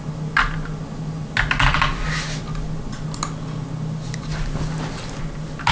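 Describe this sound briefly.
Typing on a computer keyboard in several short bursts of keystrokes with pauses between them, over a faint low hum.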